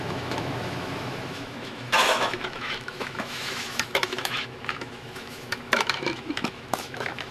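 Gas stove burner running with a steady low roar, cut by a short loud rush of noise about one and a half seconds in; after that, a metal ladle clinks and knocks against an aluminium saucepan of soup.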